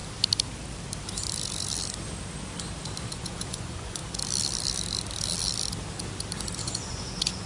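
Large spinning reel working while a hooked carp is played: short spells of high buzzing with scattered sharp clicks, about one and a half seconds in and again around four and a half to five and a half seconds in, over a steady low rumble.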